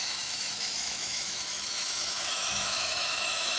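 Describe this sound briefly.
Small electric motor and gears of a toy Tokyo Monorail 10000 series train running along its plastic monorail track.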